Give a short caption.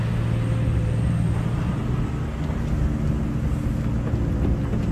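Hitachi Zaxis 470R hydraulic excavator's diesel engine running steadily under load.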